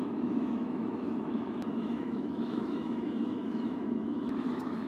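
Gas burner of a homemade keg foundry furnace running with a steady, low rushing noise, freshly lit and firing into the furnace.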